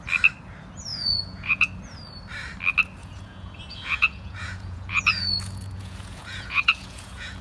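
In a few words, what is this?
frog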